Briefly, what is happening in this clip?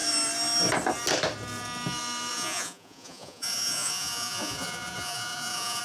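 Small electric motor whirring steadily as it drives a plywood automaton's wooden gears and toothed-belt pulley.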